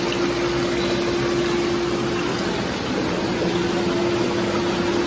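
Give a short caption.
Water running and splashing through the channels of a children's water play table.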